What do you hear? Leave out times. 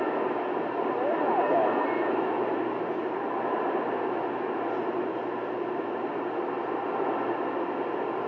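CB radio receiver giving steady band static on an open channel. Faint, garbled distant signals warble now and then under the hiss.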